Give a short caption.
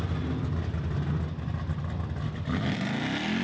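Car engine running and revving loudly.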